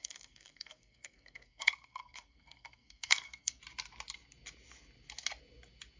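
Fingernails picking and clicking at a plastic water bottle: faint, irregular small clicks and light plastic crinkles, with a couple of louder clicks about three seconds in and near the end.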